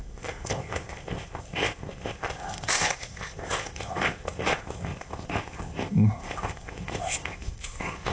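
Close-up chewing of a falafel waffle with lamb and toppings: crunching and moist mouth clicks, with a louder crunch about three seconds in.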